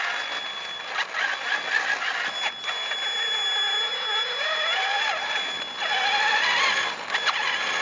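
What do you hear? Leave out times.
Electric drive motor and gears of an RC monster truck whining as it drives.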